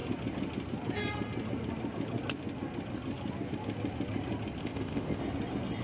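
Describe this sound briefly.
Steady engine rumble from a running motor throughout, with about six sharp clicks spread over it as a machete blade cuts into a toddy palm fruit held against a wooden stump.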